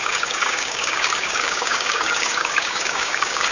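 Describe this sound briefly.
Small stream trickling steadily over rocks.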